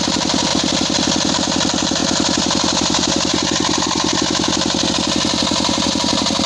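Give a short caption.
LD 25 HP Peter-type diesel engine running steadily.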